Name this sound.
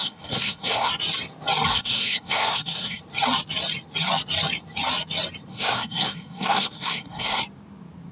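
whetstone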